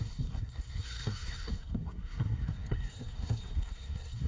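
Light knocks and clicks of gear being handled on a fishing kayak, over a steady low rumble.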